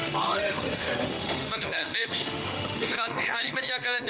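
Wind blowing across the phone's microphone as a steady low rush, with a man talking over it in bursts.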